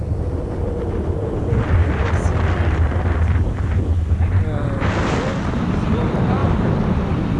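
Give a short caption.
Wind buffeting an action camera's microphone during a tandem paraglider flight: a steady, loud low rumble of rushing air, with brief voice sounds now and then.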